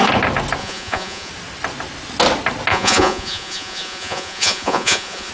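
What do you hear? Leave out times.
Green-painted wooden louvred window shutters being unlatched and pushed open by hand: a run of knocks and clatters.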